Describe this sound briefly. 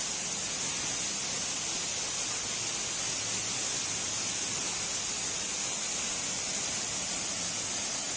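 Steady rush of the Petanu River's water flowing through a narrow rock gorge, with an even high hiss over it.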